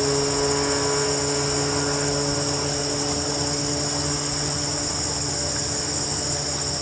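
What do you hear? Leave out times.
Steady high chirring of crickets or similar insects by a river at dusk.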